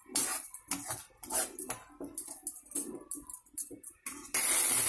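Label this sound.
spatula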